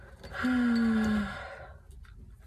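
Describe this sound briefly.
A woman's sigh.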